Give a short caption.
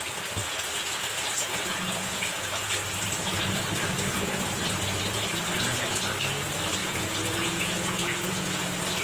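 Tap water running steadily, a continuous gushing splash.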